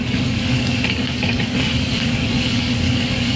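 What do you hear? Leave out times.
Bacon, shallots and garlic sizzling in butter in a skillet on a gas burner, with the pan being tossed and stirred.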